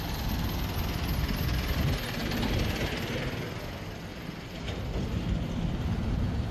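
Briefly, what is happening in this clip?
Street traffic: a steady low rumble of road vehicles.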